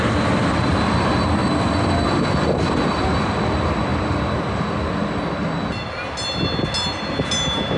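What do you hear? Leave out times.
Light rail train running at a station platform: a steady hum from the train.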